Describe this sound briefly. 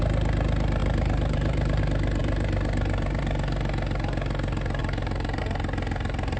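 Vintage tractor engine running steadily.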